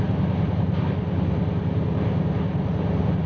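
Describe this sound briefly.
Steady running noise of a moving passenger train of LHB coaches: wheels rumbling on the rails.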